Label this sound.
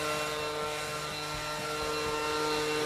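leaf blower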